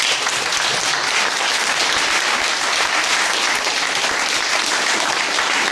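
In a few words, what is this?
applause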